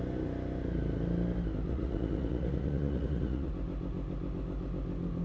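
A 2022 Triumph Street Triple RS's 765 cc inline-three idling through a steel aftermarket cutback exhaust. The idle wavers slightly as the engine settles into a freshly flashed ECU tune.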